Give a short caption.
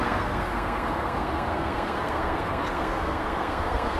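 Road traffic.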